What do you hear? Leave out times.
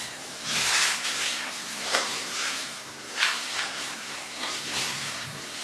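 Soft rustling of clothing fabric as a top is tucked into jeans and smoothed down, in several short swishes.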